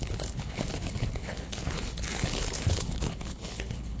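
Clear plastic shrink wrap crinkling and tearing as it is peeled off a new sketchbook, a dense run of small crackles.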